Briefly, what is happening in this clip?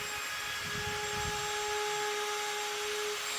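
Plunge router running with a steady high whine as it routes the edge of an epoxy-and-wood tabletop. The whine drops in and out as it cuts.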